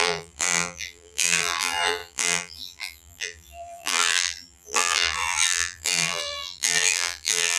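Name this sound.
spatula and kadhai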